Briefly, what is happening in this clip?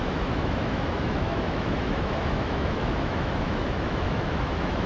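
Kootenai Falls on the Kootenai River, the water rushing steadily as a loud, even, unbroken roar of falling and churning water.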